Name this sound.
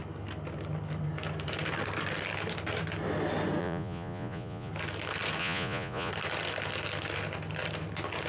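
plastic bag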